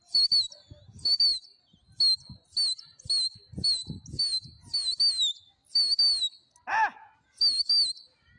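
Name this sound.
whistling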